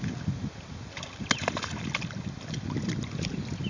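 Caimans splashing and thrashing in shallow water at the bank, with a burst of sharp splashes about a second in and a few more later. Wind rumbles on the microphone underneath.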